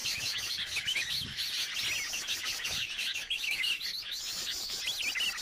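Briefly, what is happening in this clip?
Many sooty-headed bulbuls calling and chattering over one another in a dense, continuous chorus of quick chirps and squawks.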